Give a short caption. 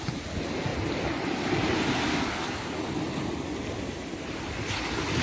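Small sea waves breaking and washing up a sandy beach.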